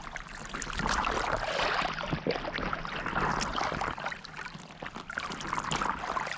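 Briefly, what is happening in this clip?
Stand-up paddleboard paddle strokes in lake water.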